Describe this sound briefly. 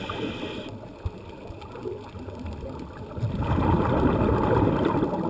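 Scuba regulator breathing recorded underwater.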